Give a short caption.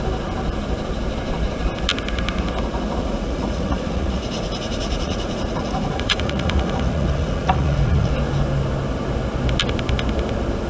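Steady background hum and hiss.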